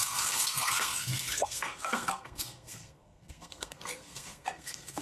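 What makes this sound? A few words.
cleaning brush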